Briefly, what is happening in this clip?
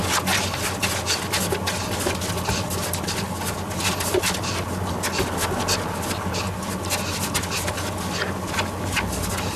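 Pizza dough being kneaded by hand on a floured wooden board: faint, irregular slaps and presses of the soft, oily dough against the wood, over a low steady hum.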